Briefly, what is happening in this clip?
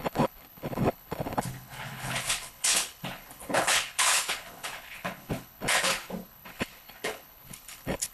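Hands opening a hockey card box and handling its cardboard and cards on a glass counter.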